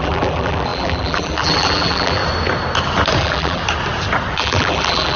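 Table tennis ball being hit back and forth in a rally: a string of sharp, uneven clicks as the celluloid-type ball strikes the rackets and bounces on the table.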